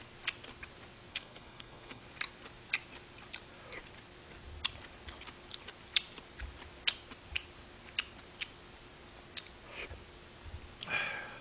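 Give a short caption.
Eating sounds: metal chopsticks and a spoon clicking and tapping against a pot of kimchi stew and a steel rice bowl, many short clicks, with chewing and a couple of longer slurps of broth.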